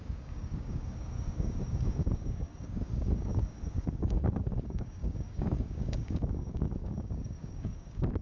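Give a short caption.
Wind buffeting the microphone of a camera mounted low on a moving Gotway electric unicycle, mixed with the rumble of the wheel on pavement.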